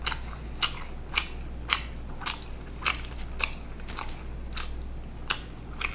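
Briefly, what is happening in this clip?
Close-miked eating: a person chewing food.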